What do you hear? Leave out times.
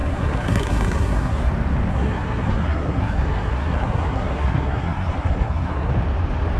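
Steady road noise of a vehicle being driven on city streets: an even, deep rumble with no breaks.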